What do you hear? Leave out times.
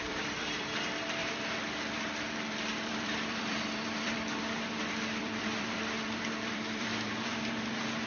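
Fully automatic horizontal cardboard baling press running: a steady, loud mechanical din with a hum from its hydraulic power unit.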